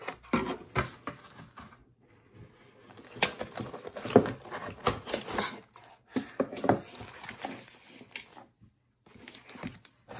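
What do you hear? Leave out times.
Cardboard packaging and plastic bags being handled during an unboxing: irregular rustling and crinkling with light knocks and scrapes of cardboard.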